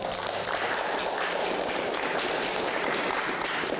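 Audience applause, many people clapping. It breaks out suddenly and holds at a steady level.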